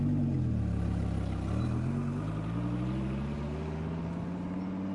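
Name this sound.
car engine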